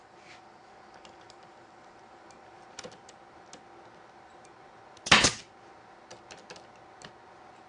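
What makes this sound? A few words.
nail gun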